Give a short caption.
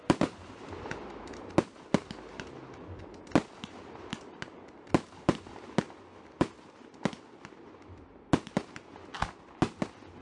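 Fireworks display.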